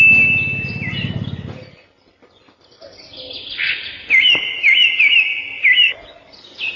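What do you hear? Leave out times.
Birds chirping and singing, many short high calls one after another.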